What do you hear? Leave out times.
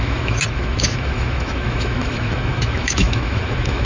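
Light metallic clicks and taps of a screwdriver, small screws and a cast-metal cover on a twin-barrel carburetor being taken apart by hand: about half a dozen scattered clicks.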